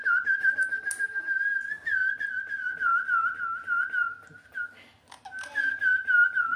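Loud, long whistling held at one high pitch with a quick wavering warble, breaking off about four and a half seconds in and starting again a moment later.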